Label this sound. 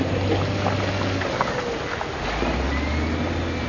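wheel loader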